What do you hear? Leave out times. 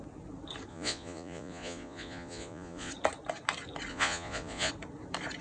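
Cat biting and chewing a plastic wireless computer mouse.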